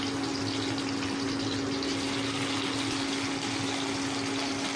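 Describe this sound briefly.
Bok fish sizzling as they fry in hot oil in a nonstick pan: a steady hiss with a few crackles, over a steady low hum.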